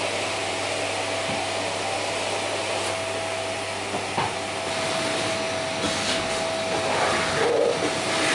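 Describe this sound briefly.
Vacuum cleaner running steadily on carpet: a constant rushing hiss under a steady motor whine.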